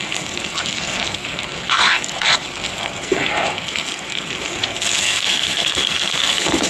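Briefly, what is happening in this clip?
Food frying in oil in a pan, with a steady sizzle and a few short clicks and knocks of a utensil.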